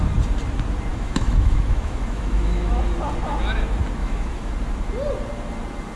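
A tennis ball struck once by a racket about one and a half seconds in, a single sharp knock, over a steady low rumble.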